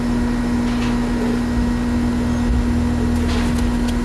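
Steady machine hum with a constant mid-pitched tone over a low rumble, and a single soft thump about two-thirds of the way through.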